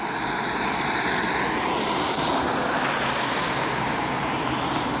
Soundscapes > Urban
voice 9 14-11-2025 car
Car, CarInTampere, vehicle